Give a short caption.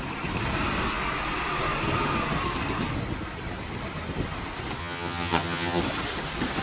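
Heavy diesel machinery working: a Komatsu D31A bulldozer and dump trucks running steadily, with a few sharp metallic clanks and brief whines.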